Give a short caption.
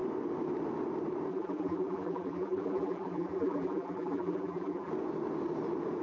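Steady, loud cabin noise of a jet airliner in cruise flight: engine and airflow noise heard inside the cabin, unchanging throughout.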